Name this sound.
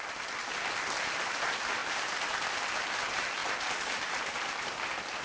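applause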